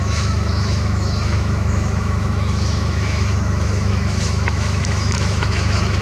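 A steady low hum under a faint hiss, with a couple of light clicks about four and a half seconds in.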